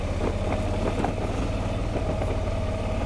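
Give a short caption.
Adventure motorcycle engine running at low speed over a muddy, washed-out gravel road, with tyres crunching and stones knocking throughout.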